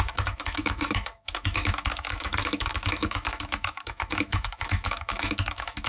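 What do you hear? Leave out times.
Typing on a Womier WK61 60% hot-swap mechanical keyboard with pudding keycaps.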